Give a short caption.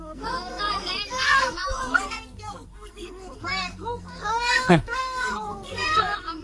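A class of young kindergarten children talking and calling out over one another, many high voices overlapping.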